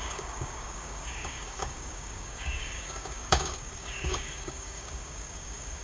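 Small parts of a 3D-printed line-trimming rig being handled and fitted together by hand: scattered light clicks and taps, the sharpest nearly three and a half seconds in, with a few short, soft scrapes between them.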